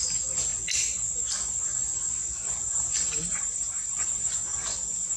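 Insects, crickets by the tag, keeping up a steady high-pitched drone. A sharp click sounds about a second in and a fainter one about half a second later.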